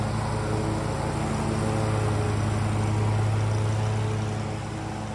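John Deere Z930M zero-turn mower running with its 7-Iron cutting deck engaged, driving along and blowing grass clippings off a paved driveway: a steady engine hum that gets a little quieter near the end as it moves away.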